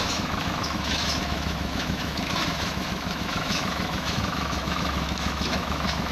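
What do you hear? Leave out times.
Portable drum concrete mixer's engine running steadily with a low, even throb, with scattered clanks of metal pans and shovels as concrete is loaded into them.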